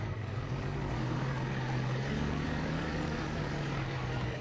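Side-by-side UTV engine running under way, its note steady and a little higher through the middle before easing near the end, with wind and driving noise over it.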